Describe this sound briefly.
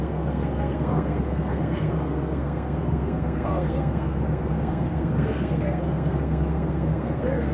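Steady, unbroken drone of an airliner cabin in flight, with a constant low hum. Faint, indistinct voices of other passengers come and go beneath it.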